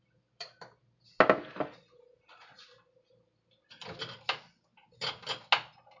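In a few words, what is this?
pot and ladle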